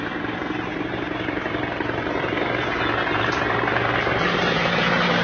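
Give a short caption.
Engine running steadily, a low hum with a slight regular pulse.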